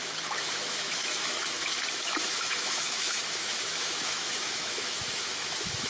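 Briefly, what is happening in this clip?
Shallow stream water trickling steadily, with bare hands splashing and scooping in the water a few times.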